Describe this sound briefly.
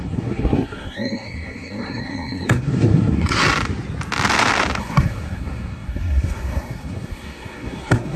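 Aerial fireworks bursting overhead.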